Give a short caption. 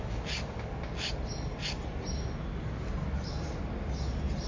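Hand nail file rasping over a gel nail extension in repeated back-and-forth strokes.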